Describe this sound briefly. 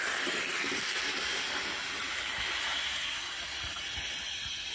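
Miniature HO-scale live-steam locomotive running around a loop of track: a steady hiss with fine rapid clicking from its running gear and wheels, swelling and fading as it comes nearer and goes farther away.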